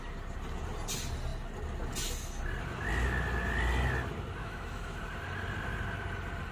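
Heavy vehicle engine, most likely the bus's diesel, idling with a steady low rumble. Two short hisses come about one and two seconds in. From about two and a half seconds a thin, steady high squeal holds for several seconds, while the engine rumble swells for about a second.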